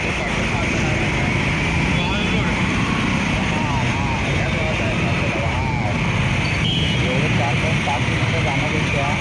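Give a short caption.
Wind buffeting the microphone over a motorcycle engine running on a moving ride through traffic.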